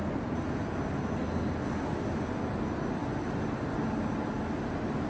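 Steady machinery drone of a running industrial food frying line, its conveyors and equipment running together in an even, unchanging hum.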